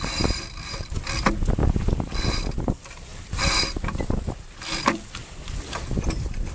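Norsea 27 sailboat's deck hardware (sheet blocks and winch) squeaking under load in four short bursts, the first lasting about a second, over wind and water rushing along the hull.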